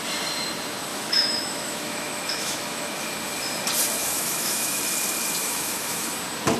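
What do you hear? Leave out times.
CNC lathe running while turning a metal flange.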